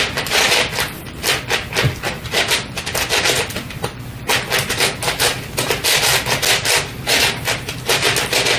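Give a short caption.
A big-layer speedcube being turned rapidly by hand: a dense run of quick plastic clicks and clacks as the layers turn, with a few short pauses.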